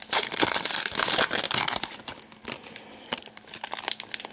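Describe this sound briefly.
Foil wrapper of a hockey card pack crinkling and tearing as it is opened.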